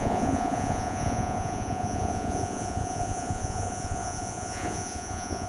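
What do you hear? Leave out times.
Yokohama Municipal Subway Blue Line train running through the tunnel with a loud rumble and a few sharp clicks.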